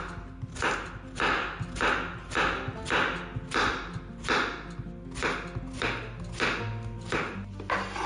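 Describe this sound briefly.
Knife slicing a courgette into rounds on a wooden cutting board.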